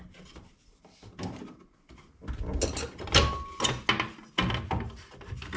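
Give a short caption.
Screws being taken out and a plastic dash bezel worked loose on a 1998 Jeep Wrangler TJ: irregular clicks, knocks and rattles of a screwdriver and plastic trim.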